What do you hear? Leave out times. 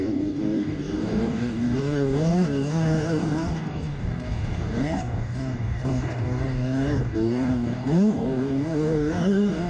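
Supermini motocross bike engine revving hard and falling back again and again as the rider accelerates, shifts and rolls off through the track's corners and jumps.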